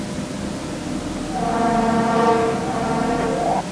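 A woman humming one steady note for about two seconds, pitched near her speaking voice, ending with a short upward slide.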